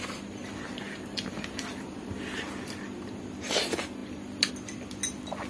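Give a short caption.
Hand-eating sounds: fingers sweeping and scraping rice across a banana leaf, with biting and chewing.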